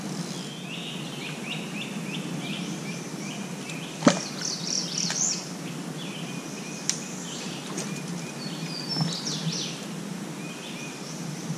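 Birds chirping and calling in short repeated phrases, with one sharp click about three and a half seconds in and a fainter click a few seconds later.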